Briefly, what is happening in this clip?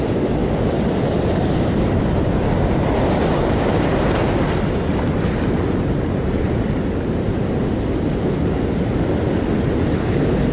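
Steady rushing noise, like wind or surf, that slowly swells and eases, loudest in the low range.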